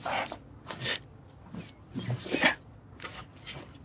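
Soil and leafy foliage rustling and scraping as a plant is pressed into the ground by hand: several short bursts, the loudest about two and a half seconds in.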